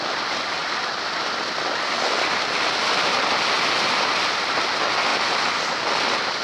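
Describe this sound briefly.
Wind rushing over a head-mounted action camera's microphone on a moving bicycle: a steady roar of noise with several louder gusts.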